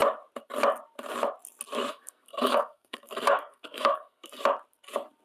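Knife chopping an onion on a wooden cutting board, in a steady run of cuts about two a second.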